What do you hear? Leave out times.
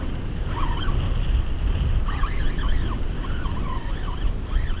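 Wind buffeting a small action-camera microphone over choppy water around a kayak, a steady low rumble with splashing and a faint thin whine above it.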